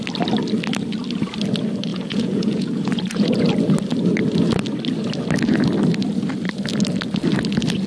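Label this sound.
water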